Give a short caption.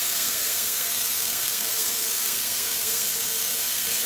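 Kitchen tap running steadily into a stainless steel sink full of greens being rinsed.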